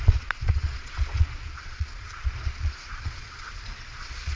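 Whitewater rushing around a Jackson Kayak Zen creek boat as it is paddled down a rapid, with paddle blades splashing in and out of the water. Irregular low thuds of water and air buffeting the helmet-mounted GoPro run under the rush.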